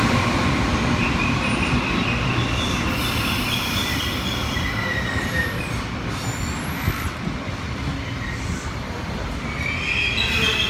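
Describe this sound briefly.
An XPT train arriving at a platform.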